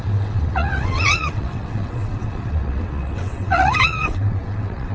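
Domestic cat meowing twice while being scratched on the head, once about a second in and again near four seconds, each meow short and rising then falling in pitch. A steady low hum runs underneath.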